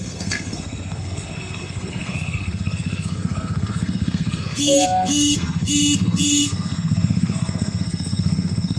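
An engine running steadily with a low, pulsing rumble. About halfway through come four short, evenly spaced beeps.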